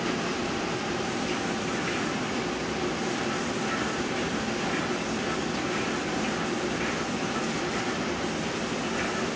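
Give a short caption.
Tritech airless spray gun hissing steadily as it sprays cabinet coating, with a low hum underneath.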